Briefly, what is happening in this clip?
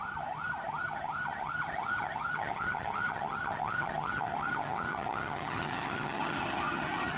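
A tour bus's telolet horn, an electric multi-tone horn.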